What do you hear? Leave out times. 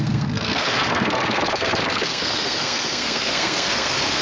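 Volkswagen TDI PD (Pumpe-Düse) diesel engine free-revving.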